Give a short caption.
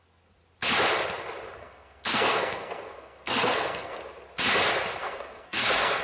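Scoped rifle fired rapidly.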